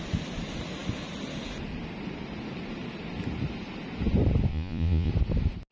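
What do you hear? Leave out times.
Steady wash of wind and distant sea surf.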